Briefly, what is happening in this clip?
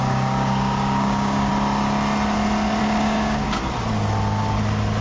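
Triumph Dolomite Sprint's 2.0-litre 16-valve slant-four engine pulling hard, heard from inside the cabin.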